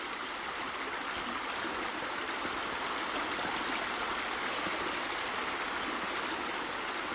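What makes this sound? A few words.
waterfall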